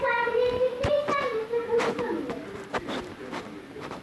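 A faint, high voice singing in the background: one held, gently wavering note lasting about three seconds before it fades out. A few soft clicks are heard alongside it.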